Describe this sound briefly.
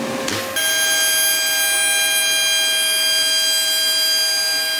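Makita RT0701C trim router, mounted under a benchtop router table, spinning at full speed.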